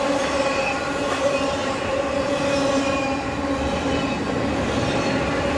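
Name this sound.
freight train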